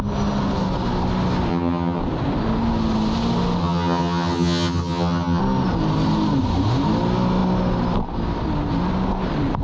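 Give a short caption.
Jet ski engine running at speed, its pitch rising and falling again and again, over a steady rush of wind and water.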